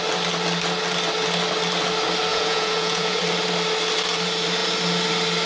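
Electric hand mixer running at a steady speed, its twin wire beaters whipping a thin egg-and-oil cake batter in a glass bowl, with a few faint clicks.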